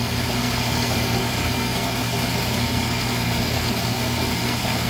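Tormach AF50 horizontal metal-cutting bandsaw running steadily, cutting 6061 aluminum bar stock, with an even hum and no change in pitch.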